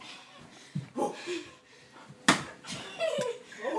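Padded boxing gloves landing punches: a few short hits, the loudest a single sharp smack about two and a half seconds in.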